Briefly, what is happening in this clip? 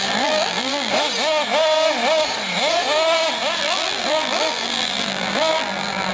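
Small high-revving nitro glow engines of 1/8-scale R/C off-road cars racing around a dirt track, more than one at a time, their pitch constantly rising and falling as they accelerate and back off.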